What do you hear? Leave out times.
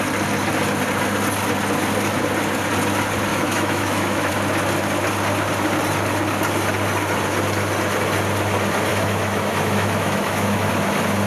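Kubota DC60 rice combine harvester's diesel engine running steadily as the machine drives through the field: an even, low drone.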